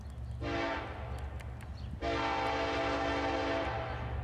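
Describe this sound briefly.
Air horn of the approaching lead diesel locomotive, UP 8924, sounding.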